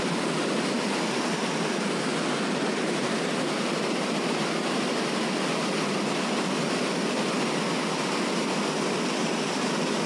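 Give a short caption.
Rushing water of a small mountain stream running over rocks, a steady rush.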